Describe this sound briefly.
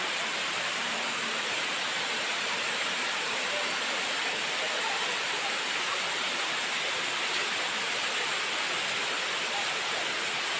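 Steady rushing of a waterfall spilling over stepped rock into a pool.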